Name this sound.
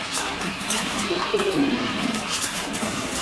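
pigeon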